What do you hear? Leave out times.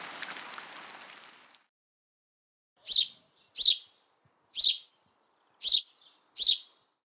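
A songbird calling.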